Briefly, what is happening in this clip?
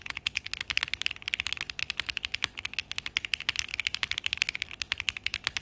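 Typing on a Dots87 mechanical keyboard with Clould switches, a polycarbonate plate, case foam and GMK Oblivion keycaps: rapid, continuous keystrokes.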